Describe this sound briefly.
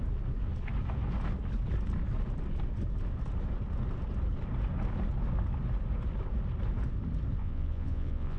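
Steady, loud low rumble of wind buffeting the microphone, with a few faint brief swishes higher up now and then.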